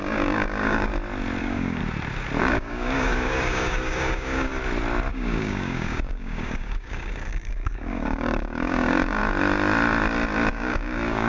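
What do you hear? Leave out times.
Motocross dirt bike engine under race load, revving up and falling back again and again, with clatter and rattling.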